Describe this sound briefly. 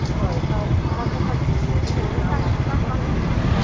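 Busy market-street ambience: a steady low rumble of traffic and motorbikes with scattered voices of people around.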